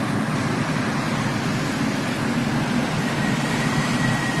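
Steady wash of distant road traffic, with a faint thin high tone joining about three seconds in.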